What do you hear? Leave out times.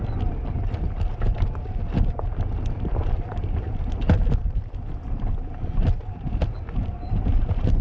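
Mountain bike riding down a dirt singletrack: a low rumble of tyres and wind on the microphone, broken by sharp rattles and knocks from the bike over bumps and roots, with a faint steady buzz running through much of it.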